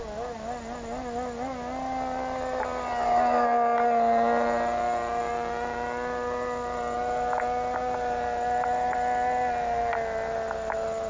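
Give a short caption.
Small MP-JET .061 model-aircraft engine buzzing as the radio-controlled plane flies overhead.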